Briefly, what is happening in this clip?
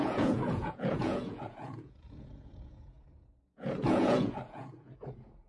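The MGM logo's lion roaring.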